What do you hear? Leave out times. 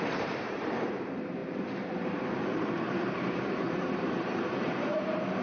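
Berlin U-Bahn train pulling out of an underground station: steady rolling rumble.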